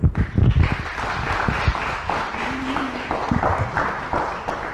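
A small group clapping steadily, after a few low thumps at the start.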